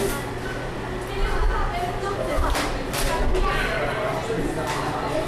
Av. Paulista - Bela Vista, São Paulo - SP, 01310-200, Brazil - Starbucks Coffee - São Paulo
Gravação ambiente do Starbucks da Avenida Paulista numa manhã de dia de semana.
Gravação feita por: Luca, Luccas, Bianca e Rafael
Aparelho usado: Tascam DR-40